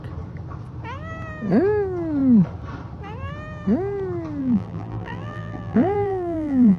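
Tabby cat meowing: four long, drawn-out meows about two seconds apart, each rising and then falling in pitch.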